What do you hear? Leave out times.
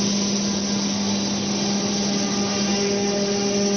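CNC wood router spindle running at a steady high speed with a constant whine.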